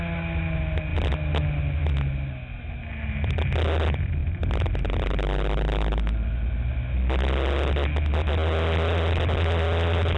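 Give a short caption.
Racing kart engine heard close up from the kart itself, its pitch climbing again and again as it accelerates and falling away as it lifts off for corners, with repeated bursts of hiss.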